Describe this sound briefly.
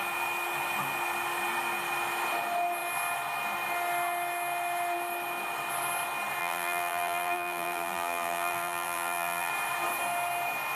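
A 6090 CNC engraving machine's high-speed spindle runs steadily while its small engraving bit cuts relief lettering into a brass medallion. There is a constant high whine and hiss.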